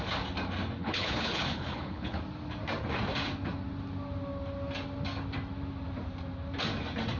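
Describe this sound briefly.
A compact tracked excavator's engine runs steadily, with a hydraulic whine that comes and goes as the arm works.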